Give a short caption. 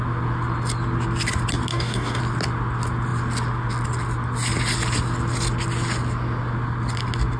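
Trading cards handled in gloved hands: occasional soft scrapes and clicks as cards slide off the stack, over a steady low hum.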